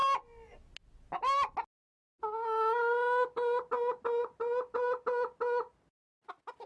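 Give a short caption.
Chicken clucking.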